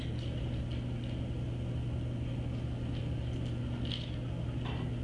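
Steady low room hum with a constant higher hiss above it, and a few faint clicks near the end.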